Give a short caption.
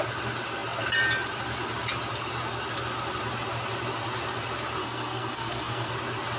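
Home cooking at the stove.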